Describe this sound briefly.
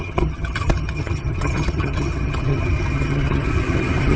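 Dual-sport motorcycle engine running while ridden over rough forest and field ground, heard from a helmet-mounted camera with wind rumbling on the microphone.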